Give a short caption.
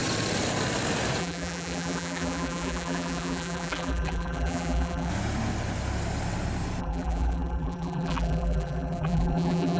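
1991 Jaguar XJS's 5.3-litre V12 engine idling steadily.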